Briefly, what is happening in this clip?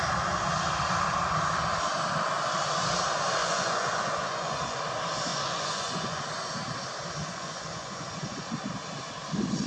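Airbus A320 jet engines running at taxi power as the airliner taxis past.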